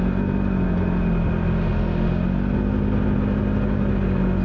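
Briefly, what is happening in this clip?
Polaris General XP4 side-by-side's 999 cc twin-cylinder engine running steadily under way.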